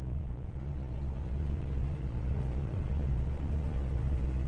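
Steady low drone of a semi truck at highway speed, engine and tyre noise heard from inside the cab.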